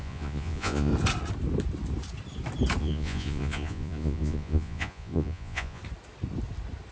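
Scattered knocks, clatters and taps from wooden boards, a plastic mat and a cordless drill being handled and set down on concrete, over a low steady rumble.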